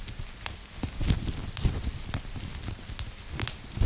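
Bubble wrap squeezed and twisted by hand, its bubbles popping one at a time: about six sharp pops at uneven intervals, two in quick succession just past three seconds in, over a low rustling of the plastic sheet.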